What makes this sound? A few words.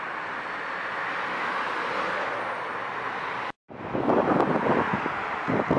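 train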